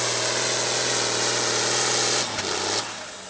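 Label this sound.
tractor engine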